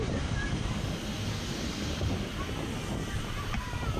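Steady, loud wind buffeting the microphone of a camera riding on an open, fast-circling rocket ride.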